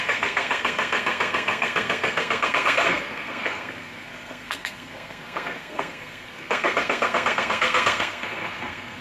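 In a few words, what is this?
animal call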